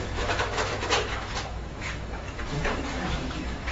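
A string of light, quick plastic clicks from a Nerf blaster being handled and worked, most of them in the first two seconds, with a few fainter ones later.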